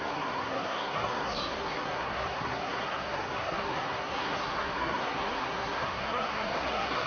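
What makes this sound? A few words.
diesel locomotive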